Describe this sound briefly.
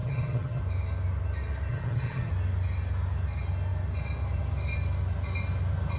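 ACE F40PH-3C diesel locomotive pulling a commuter train into a station, its engine a steady low drone.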